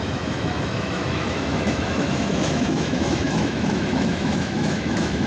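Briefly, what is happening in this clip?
Freight train passing behind a 2TE25Km diesel locomotive.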